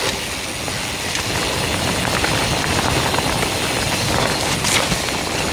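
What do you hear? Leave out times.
Strong storm wind buffeting a body-worn camera's microphone on a mountain bike ride: a dense low rumble, with scattered sharp clicks and rattles.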